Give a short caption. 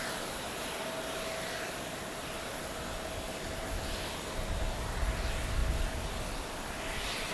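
Twin-engine Boeing 787 airliner at takeoff thrust as it lifts off and climbs away.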